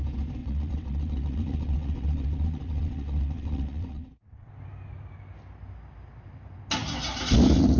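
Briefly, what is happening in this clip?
Side-exit exhaust of a 1989 Chevrolet C1500's 5.3 L LM7 V8 with a TSP Chopacabra cam, long-tube headers, equal-length 2.5-inch pipes, an X-pipe and Magnaflow Magnapack mufflers.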